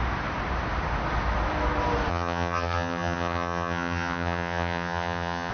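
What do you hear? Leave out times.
Steady outdoor rumble of road traffic.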